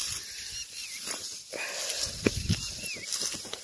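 Dry wheat stalks rustling and snapping as they are cut by hand with a sickle, with a few sharp crunching clicks through the middle.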